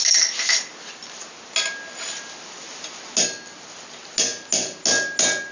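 Ball peen hammer striking a forged steel bottle opener on an anvil: a few scattered clinks, then from about halfway light, even blows about three a second, each with a short metallic ring. The blows are kept light to true the piece flat without flattening its hammered texture.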